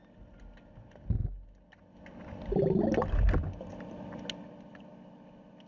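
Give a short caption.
Muffled underwater sound: dull low thumps of water moving against the camera housing.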